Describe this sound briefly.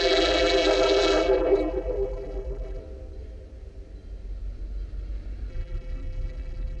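Baldwin RS12 diesel locomotive's air horn sounding two chords for a grade crossing.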